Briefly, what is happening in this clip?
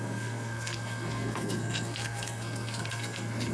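Badgers chewing and crunching nuts close up.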